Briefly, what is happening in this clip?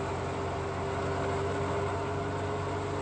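Wheat thresher running steadily under load as wheat straw is fed in: a continuous loud mechanical drone with a low hum and a few steady tones.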